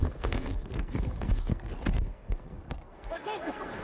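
Football players' cleats and pads during a play: a quick, irregular run of thumps and knocks from feet and colliding bodies, heard close up on a player-worn microphone, with voices coming in near the end.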